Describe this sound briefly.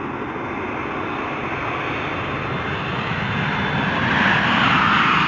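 E-3 Sentry AWACS jet landing.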